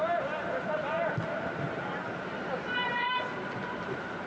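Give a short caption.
Scattered shouts and calls from soccer players and people on the sideline, over a faint steady hum.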